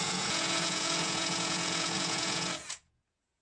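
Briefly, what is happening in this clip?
Cordless drill with a masonry bit boring into a concrete wall. It runs, stops, gives two short bursts.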